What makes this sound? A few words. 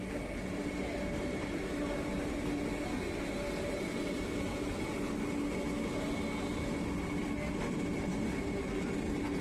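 train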